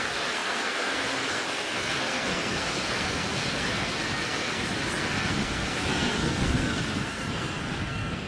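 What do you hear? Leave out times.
A train rolling past on the track.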